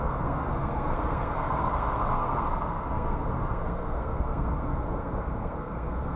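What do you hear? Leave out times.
Steady low rumble of a car driving in city traffic, engine and tyre noise together.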